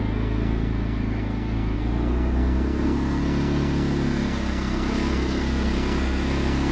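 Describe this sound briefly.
Segway Snarler AT6 L ATV's 570 cc single-cylinder four-stroke engine running while under way, its pitch rising and falling several times as the speed changes.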